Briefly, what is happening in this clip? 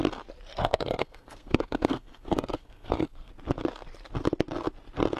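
Small hard ice cubes crunched and chewed between the teeth: a fast, continuous run of sharp cracks.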